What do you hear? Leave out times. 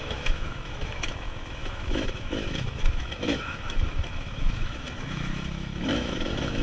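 Dirt bike engine heard close up from the rider's helmet, revving up and down as the throttle is worked over a rough trail, with knocks and rattles from the bumps.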